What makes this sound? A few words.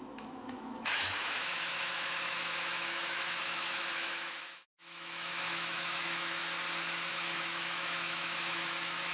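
angle grinder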